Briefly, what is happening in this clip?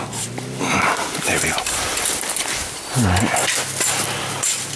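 Bobcat growling low and steadily in two long stretches while pinned with a catch pole, with scuffing and rustling in dry leaves as it struggles.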